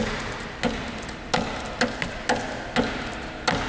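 About eight sharp hand taps on the wooden body of a classical guitar, in an uneven, syncopated rhythm, beating out a hemiola pattern.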